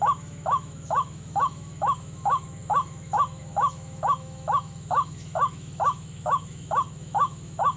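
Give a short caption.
White-breasted waterhen call played as a lure.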